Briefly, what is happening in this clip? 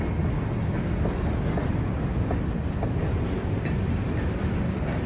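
Steady low rumble of a train running on the track, with a few faint clicks.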